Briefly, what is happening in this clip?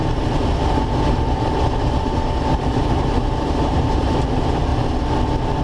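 Combine harvester running steadily while harvesting corn: an even engine and machinery drone with a held high whine over a low rumble.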